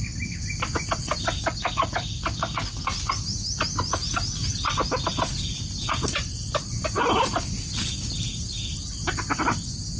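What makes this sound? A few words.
junglefowl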